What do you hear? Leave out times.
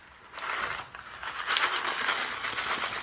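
Granola poured from a crinkly plastic pouch into a bowl of oat milk.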